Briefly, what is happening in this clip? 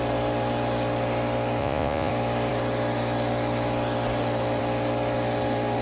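Little Wonder Optimax walk-behind leaf blower running steadily: its small gasoline engine makes an even, unchanging drone along with the blower fan's rush of air.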